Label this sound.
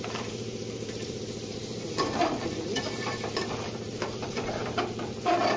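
stirring pot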